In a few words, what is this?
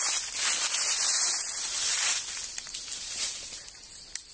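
footsteps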